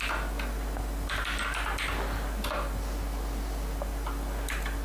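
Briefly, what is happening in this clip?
Typing on a computer keyboard: short runs of keystrokes with pauses between them, over a faint steady low hum.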